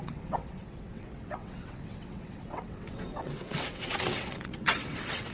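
Desi hens pecking at scattered leaves on bare concrete, with a few short soft clucks spread through. A brief scuffle comes about four seconds in, followed by a sharp tap.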